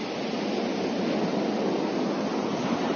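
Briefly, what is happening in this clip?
Sea waves surging and washing up on a sandy beach, with wind blowing on the microphone.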